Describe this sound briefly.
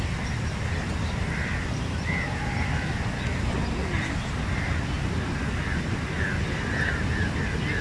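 Birds calling outdoors: many short, scattered chirps and calls over a steady low rumble.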